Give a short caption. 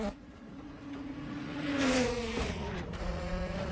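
Rally car engine at high revs with tyre squeal as the car slides, the pitch held steady for long stretches.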